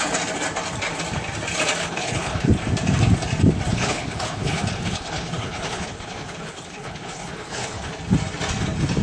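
Wheeled trolleys clattering and rattling over paving in a continuous stream of small knocks, with a couple of louder bangs about three and a half seconds in.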